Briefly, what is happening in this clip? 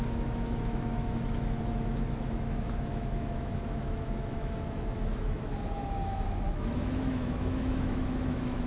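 Volvo B7TL double-decker bus heard from inside the passenger saloon while under way: the engine and driveline run with a low rumble and a steady whine that steps up and down in pitch a few times.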